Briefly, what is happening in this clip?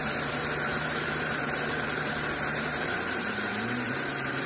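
Vitamix blender grinding dry kamut grain into flour, with a steady hiss of grain under the motor. The motor is started low and turned up in steps.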